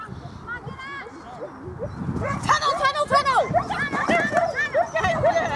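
Dogs barking and yelping in short, high calls, sparse at first, then overlapping and louder from about halfway through.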